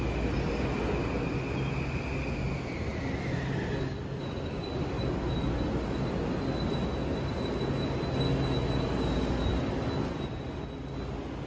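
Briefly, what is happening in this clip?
Metro-North M8 electric multiple-unit train moving along the platform: a steady rumble of wheels on rail.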